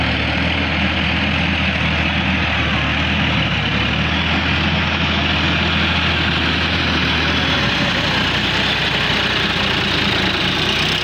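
Sonalika DI-50 RX tractor's diesel engine running steadily as it drives through wet paddy mud, with a steady hiss over the engine note. The engine note changes about two-thirds of the way through and again near the end.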